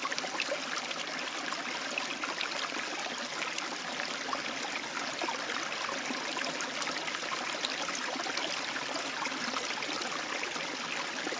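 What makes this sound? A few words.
water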